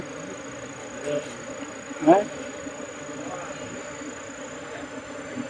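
Honeybees buzzing around an open hive box: a faint, steady hum.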